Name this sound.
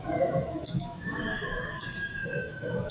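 computer mouse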